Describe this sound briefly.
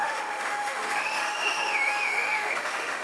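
Audience applauding.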